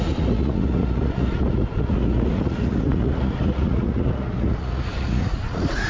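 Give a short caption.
Wind buffeting an onboard microphone as a stock Sur Ron X electric dirt bike is ridden fast over a dirt motocross track, with tyre and dirt noise.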